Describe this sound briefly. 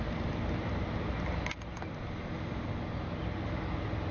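Steady drone of vehicle engines and traffic, broken by three sharp clicks with brief dips in level.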